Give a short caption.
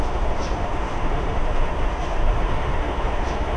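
Embraer E190 jet airliner's twin turbofans heard from beside the runway as it lands and rolls out, a steady, even rumble without any sharp event.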